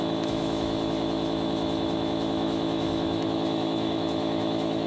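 A small motor running steadily at one constant pitch, pumping air through a hose into an inflatable air tent.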